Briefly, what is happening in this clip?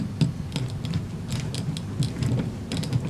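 Small screwdriver turning a tiny screw into a plastic model truck chassis: faint, irregular clicks and scrapes of the blade in the screw head and of the part shifting.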